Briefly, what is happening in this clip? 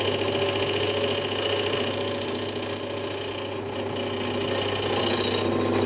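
Lathe running with a parting tool cutting into spinning brass bar to part off an eccentric: a steady motor hum under the rattling chatter of the cut.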